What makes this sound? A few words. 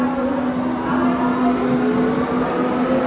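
rumble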